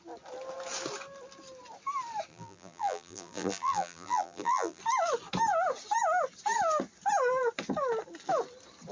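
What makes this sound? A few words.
puppy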